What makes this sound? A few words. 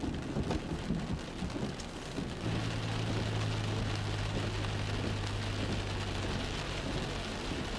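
thunderstorm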